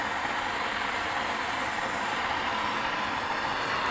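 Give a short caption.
Hand-held gas torch burning with a steady hissing flame while it heats a copper pipe and a brass valve's solder cup for soldering.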